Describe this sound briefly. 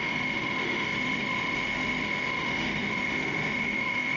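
An electric grinder's abrasive disc running against the steel of a rusty cleaver blade, grinding off rust. A steady whine is broken by several louder, harsher stretches where the disc bites harder into the metal.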